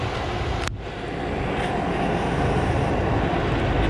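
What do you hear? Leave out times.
Diesel engine of a heavily loaded timber truck pulling up a steep dirt road, running steadily under load.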